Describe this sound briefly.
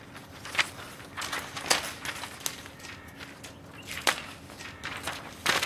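Footsteps on a paved surface: a dozen or so uneven, irregularly spaced steps, over a faint steady hum.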